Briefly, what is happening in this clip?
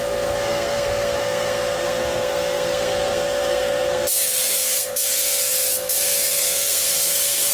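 Air compressor motor running with a steady hum.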